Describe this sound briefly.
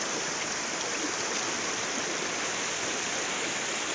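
Shallow rocky river rushing steadily over and between boulders, a constant even rush of water.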